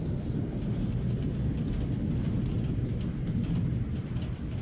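Thunder rumbling on for several seconds, swelling and easing, over steady rain with scattered drops ticking.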